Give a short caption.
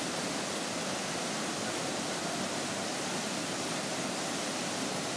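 Waterfall pouring steadily into its pool: a constant rushing of falling water.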